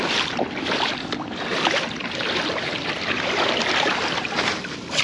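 Water splashing and sloshing as a striped bass, held by the lip in shallow water, thrashes its tail while being released, with one sharper, louder splash about five seconds in.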